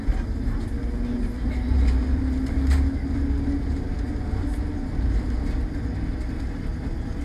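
Inside a 1924 Kalmar Verkstad A12 tram running along the rails: a continuous low rumble with a steady hum, and a sharp click about two and a half seconds in.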